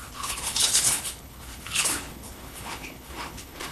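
Potato chip bitten and crunched close to the microphone: a loud run of crisp crunches about half a second to a second in, another sharp crunch near two seconds, then quieter chewing.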